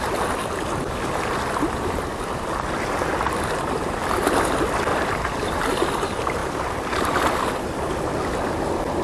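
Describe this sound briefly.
Small wind-driven waves lapping and splashing at the water's edge, with wind on the microphone.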